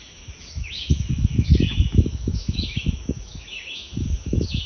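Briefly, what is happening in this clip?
Woodland wildlife chorus.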